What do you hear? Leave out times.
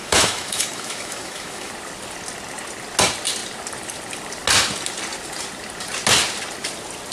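An axe chopping into wood.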